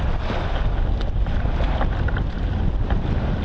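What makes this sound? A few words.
wind noise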